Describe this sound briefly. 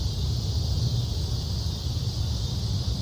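Steady evening chorus of insects, a continuous high even drone, over a low steady rumble.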